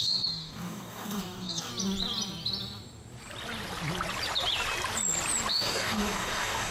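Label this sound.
birds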